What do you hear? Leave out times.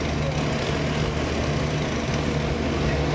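Sawmill machinery running steadily.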